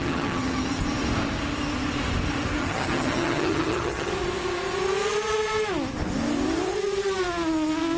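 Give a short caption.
Cobra 1960KV brushless motors and propellers of a QAV250 racing quadcopter on a 4S battery, heard from its onboard camera.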